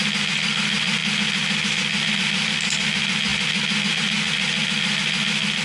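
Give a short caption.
Steady low background hum from a running machine.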